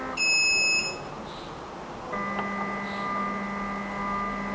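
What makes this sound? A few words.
analyzer beep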